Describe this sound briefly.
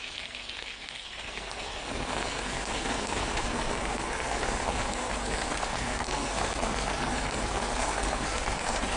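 Rice sizzling and crackling in a wok as its last liquid cooks off over low heat.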